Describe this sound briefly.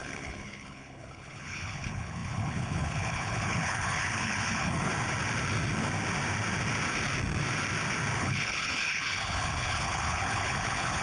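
Helicopter turbine and rotor noise at the open cabin door. It fades briefly as the skydiver drops away.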